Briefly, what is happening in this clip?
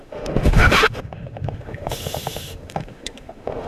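Scuba diver breathing through a regulator underwater.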